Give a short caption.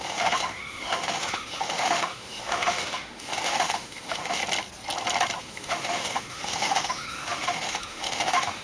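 Hand-held abrasive paper sanding a black-lacquered Burmese lacquerware vessel as it turns on a rope-driven wooden lathe.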